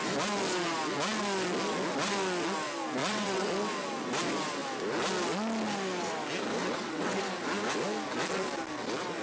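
Several motocross dirt bikes racing together, their engines revving up through the gears over and over, each rising note dropping back at a shift, with the notes overlapping.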